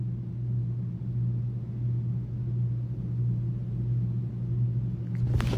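Domestic cat purring right against the microphone: a steady low rumble. Near the end there is rustling as the phone moves, and then it cuts off.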